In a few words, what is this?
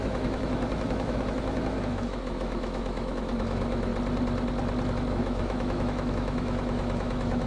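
outboard motor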